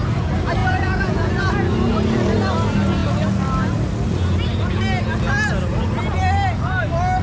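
Crowd of onlookers talking, many overlapping voices, over a steady low rumble.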